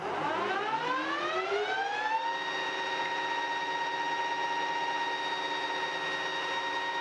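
Metal lathe spindle starting up, its whine rising in pitch for about two and a half seconds as the chuck comes up to speed, then running steadily at one pitch.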